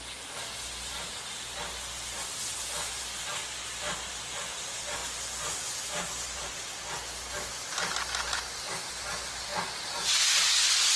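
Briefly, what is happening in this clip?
JNR Class C58 steam locomotive working toward the listener, its exhaust beats growing steadily louder.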